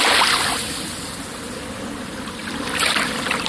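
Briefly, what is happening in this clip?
Sea water washing against shore rocks.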